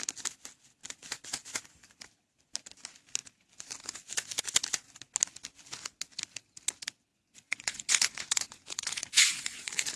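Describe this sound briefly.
Plastic fart bomb sachet crinkling and crackling as it is squeezed and shaken in the hand to burst its inner liquid pouch, in several bursts with short gaps.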